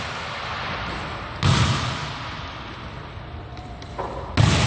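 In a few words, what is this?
basketball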